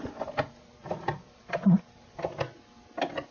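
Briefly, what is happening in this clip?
Metal clicks and scrapes as a clamp and steel pieces are fitted against a differential carrier and the clamp's screw is worked by its handle.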